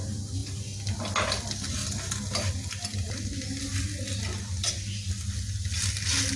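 Wingko babat cooking in a multi-cup metal mold pan with a faint sizzle. Scattered sharp clicks and scrapes come from a metal utensil striking the pan as the cakes are turned over, over a low steady hum.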